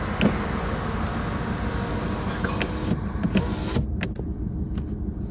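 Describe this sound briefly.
Rear electric window of a 2018 Jaguar XF going down.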